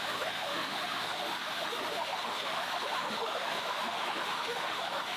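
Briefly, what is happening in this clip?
Steady rushing of running water, like a stream, unbroken throughout.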